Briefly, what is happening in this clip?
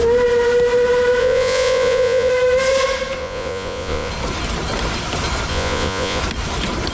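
Narrow-gauge heritage steam train running.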